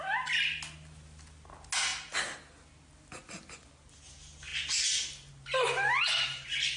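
Pet parakeets, a blue Indian ringneck and an Alexandrine, making mimicked kissing sounds: short chirps that swoop up and down in pitch near the start and again past the middle, with a couple of sharp smacks, about one and a half seconds in and near the end.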